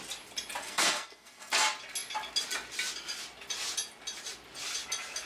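Irregular metallic clanks and rattles from a shop engine hoist and its lifting chain as it handles the engine, with two louder clanks just under a second apart about a second in.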